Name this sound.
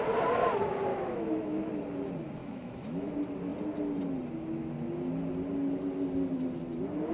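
wind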